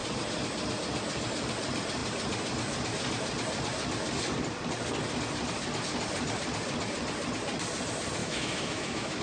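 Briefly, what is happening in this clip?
Hemingstone plastic bag-making machine running: a steady mechanical clatter made of rapid repeated clicks.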